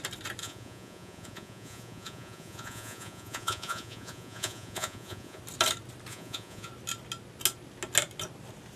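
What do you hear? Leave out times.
Light clicks, taps and rubs of a multimeter's plastic front panel and keypad circuit board being handled on a bench.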